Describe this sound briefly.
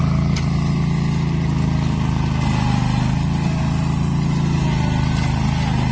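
AS-Motor AS 830 Enduro 14 hp ride-on brush mower running steadily at working speed as it mulches through shrubs and tall grass.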